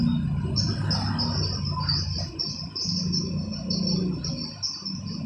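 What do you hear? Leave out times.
Insects chirping in long, rapidly pulsed high trills, repeated over and over with short gaps between them.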